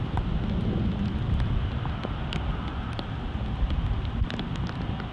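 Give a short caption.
Heavy rain falling.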